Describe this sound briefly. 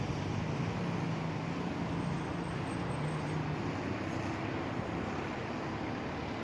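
Steady hum of motor engines with traffic-like noise and wind on the microphone.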